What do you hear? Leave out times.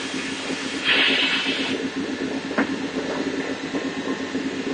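Anderson CNC router running: a steady machine hum with several short bursts of hissing air.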